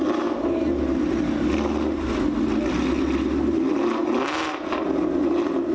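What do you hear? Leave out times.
Ford Mustang's engine running as the car drives slowly past and away, a steady exhaust note throughout.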